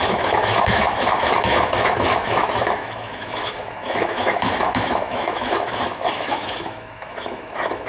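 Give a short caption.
Metal spoon stirring and scraping a thick mix of eggs, sugar and flour around a metal saucepan, the base for a custard cream. The scraping comes in spells broken by brief pauses.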